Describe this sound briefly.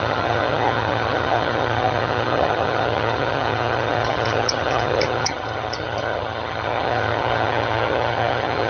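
Metal lathe running while the cutting tool takes a cut along a brass bar.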